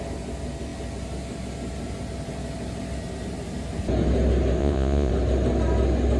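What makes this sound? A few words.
machine hum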